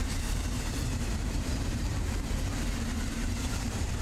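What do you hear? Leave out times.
CSX double-stack intermodal freight train approaching behind its diesel locomotive with the horn sounding.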